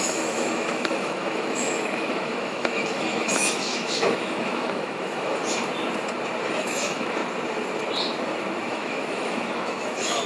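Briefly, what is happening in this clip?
Norfolk Southern intermodal freight train's cars rolling past: a steady rumble of steel wheels on rail, with scattered sharp clanks.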